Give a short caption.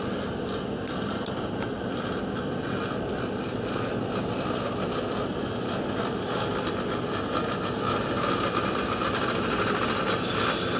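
HO-scale brass model diesel locomotive (Overland Models Union Pacific Dash 8-40CW) running on track.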